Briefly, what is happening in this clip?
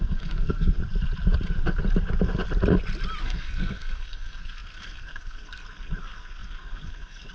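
Water rushing and lapping along the hull of a Hobie sailing kayak under way, with wind on the microphone.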